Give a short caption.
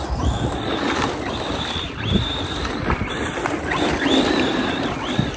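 ARRMA Mojave 4S RC truck's brushless electric motor whining up and down as it is revved hard, with its tyres scrabbling and sliding on the pavement.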